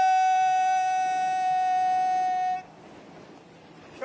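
A man's voice holding one long, high, steady sung note that breaks off a little under three seconds in; after a short breath, a new note begins with an upward scoop at the very end.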